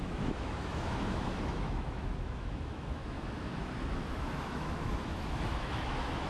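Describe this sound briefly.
City street ambience.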